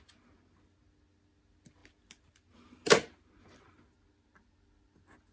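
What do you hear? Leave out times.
A few sharp clicks and knocks from handling a push-pull potentiometer and its wiring on a work mat.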